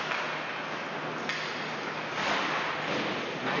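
Ice hockey play on the rink: skates scraping across the ice with sticks and puck knocking, and a sharp thud near the end as a player is hit into the boards.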